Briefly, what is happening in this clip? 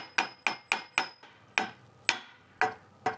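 A hammer tapping on the coolant pipe in a BMW V8's engine valley to knock it loose.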